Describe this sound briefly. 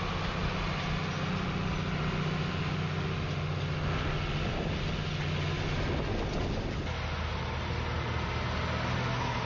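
John Deere 8270R tractor's diesel engine running steadily under load while pulling a Claydon seed drill through the soil.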